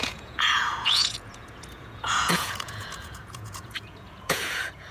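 Mouth and breath noises from eating raw ginger root: three short puffs of breath blown out through pursed lips, with small wet clicks of chewing in between, as the hot ginger burns the mouth.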